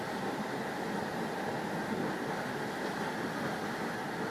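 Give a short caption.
Train running on the rails with steady running noise.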